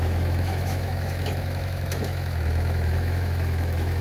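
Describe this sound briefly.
Heavy construction machinery's diesel engine running steadily at a low, even rumble.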